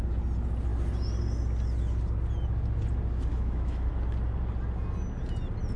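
Sportfishing boat's engine running with a steady low drone, and a few faint high seabird calls over it.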